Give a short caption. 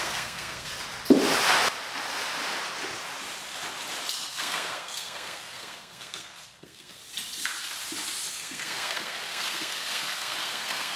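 A broom sweeping heaps of cut paper scraps across a wooden floor, a steady rustle of paper.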